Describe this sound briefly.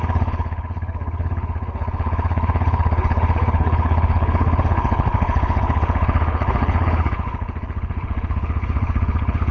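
Honda CG 150 Fan's single-cylinder four-stroke engine running steadily under way.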